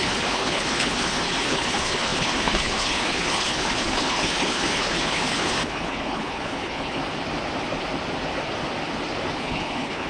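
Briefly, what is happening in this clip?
Water of a forest stream rushing steadily.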